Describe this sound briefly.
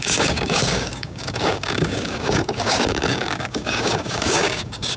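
Paper and craft pieces being handled on a work surface: irregular rustling, rubbing and scraping strokes.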